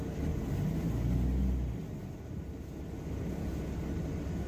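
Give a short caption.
Mercedes-Benz O305 city bus's OM707 diesel engine heard from inside the cabin, pulling the bus along with its note rising as it accelerates.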